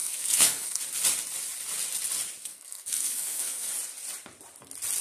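Thin clear plastic bag crinkling and rustling as a case is pulled out of it, with the sharpest crackles about half a second and just over a second in.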